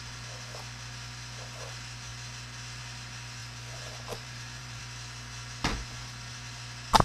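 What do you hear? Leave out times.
Steady low electrical hum with faint hiss from a low-quality microphone, with a few faint clicks and knocks.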